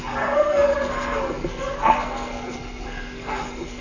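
Marker pen writing on a whiteboard, under wavering high-pitched cries from an animal in the background, loudest in the first second and a half and again briefly about two seconds in.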